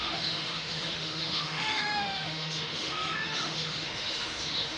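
A crowd of young chicks cheeping continuously in high, falling peeps, with a low steady hum underneath.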